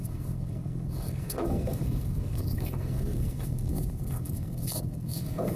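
Small boat's outboard motor idling steadily in neutral, with a sharp knock about one and a half seconds in and a smaller one near the end.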